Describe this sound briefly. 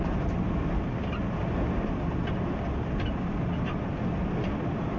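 Coach engine drone and road noise heard from inside the moving bus's cabin, steady and deep throughout.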